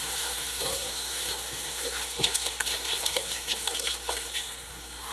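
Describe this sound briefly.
Chicken broth pouring from a carton into a pot of sautéed vegetables and roux, with a silicone spatula stirring and scraping the pot.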